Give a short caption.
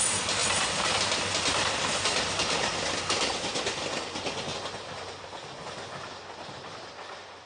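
JR Shikoku 2700-series Anpanman diesel limited express train passing close by: a low rumble and engine hum with wheels clacking rapidly over the rail joints.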